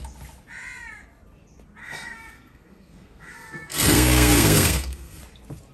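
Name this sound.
sewing machine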